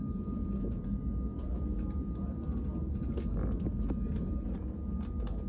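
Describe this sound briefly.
Tram running along street track, heard from inside the cab: a steady low rumble of wheels on rail with a faint steady whine and scattered sharp clicks.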